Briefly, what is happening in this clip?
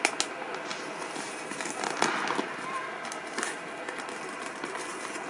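A glossy paper brochure being handled and unfolded, crinkling and rustling with scattered sharp crackles.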